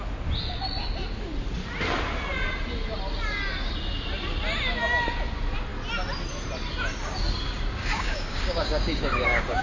cologne, bruesseler platz, begegnung
soundmap: köln/ nrw
erste original aufnahme vom platz, nachmittags vor dem kinderspielplatz
project: social ambiences/ listen to the people - in & outdoor nearfield recordings